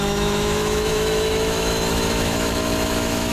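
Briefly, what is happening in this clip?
Caterham Seven race car's tuned Ford Duratec 2.0-litre four-cylinder engine at full throttle, heard onboard.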